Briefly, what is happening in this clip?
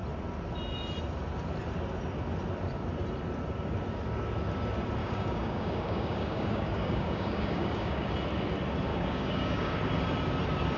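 Airbus Beluga XL's twin Rolls-Royce Trent 700 turbofans on final approach, a steady jet rumble growing gradually louder as the aircraft nears, with a faint steady whine above it.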